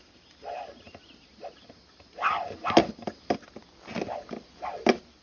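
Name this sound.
fan motor bearing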